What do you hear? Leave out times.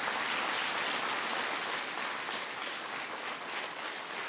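Audience applauding.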